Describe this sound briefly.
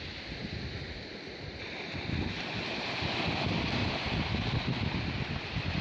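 Wind buffeting the microphone in uneven gusts over the steady wash of sea surf.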